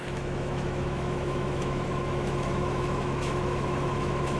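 Steady electrical hum and air-handling drone inside a Tokyo Monorail car standing at the platform, with a few fixed tones and several faint clicks.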